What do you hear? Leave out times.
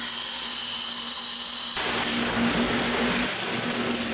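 Water running hard from a hose into a plastic calf bucket, over a steady machine hum from the milk-house equipment.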